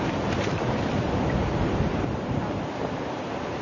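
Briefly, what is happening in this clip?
Choppy river water washing steadily against rocks, with wind on the microphone.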